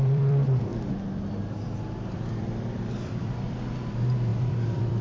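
Car engine running while driving, heard from inside the cabin as a steady low drone. It gets louder and higher for a moment at the start, and louder again from about three and a half seconds in.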